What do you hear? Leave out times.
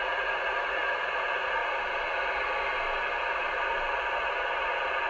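Steady FM receiver static hissing from the Icom IC-2730A mobile radio's speaker.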